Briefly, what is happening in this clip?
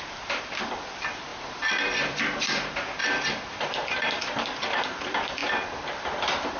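Irregular clicks and light knocks as an Irwin bar clamp is worked and fastened onto the rim of a bandsaw wheel to hold a freshly fitted, heat-softened tire in place.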